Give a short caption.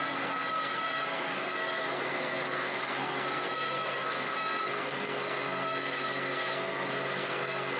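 DoAll C-8 horizontal band saw running and cutting stock with its 1-inch blade under hydraulic down feed: a steady, loud machine whir with several steady whining tones.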